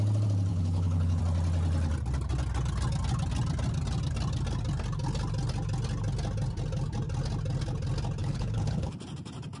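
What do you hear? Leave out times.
A 383 stroker V8 in a van revving hard.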